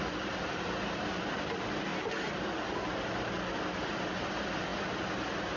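Steady, even whooshing whir with a low hum from a running room cooling appliance, unchanged throughout.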